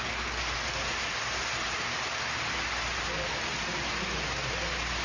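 Model train running on a layout: a steady hissing rumble of wheels on track. Faint murmur of voices behind it.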